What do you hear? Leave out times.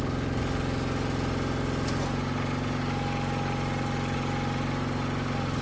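Small backhoe loader's engine running steadily while its hydraulics work the stabilizer legs and backhoe boom.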